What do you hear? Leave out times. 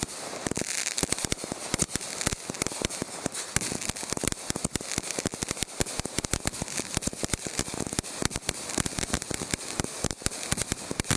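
Consumer aerial firework cake firing: a fast, unbroken run of launch thumps and aerial bursts with crackling stars, starting abruptly after silence.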